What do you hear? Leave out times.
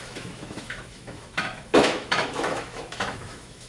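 Handling of papers and wooden stage furniture: soft rustles and footsteps with a few sharp knocks of wood.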